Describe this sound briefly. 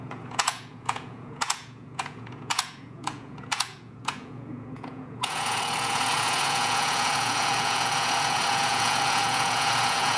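Agfa Family Super 8 film camera being handled: a string of sharp plastic clicks and knocks from its doors, latches and switches.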